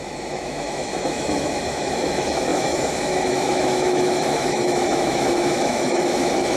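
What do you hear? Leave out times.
485-series 'Resort Yamadori' electric multiple unit passing on the near track.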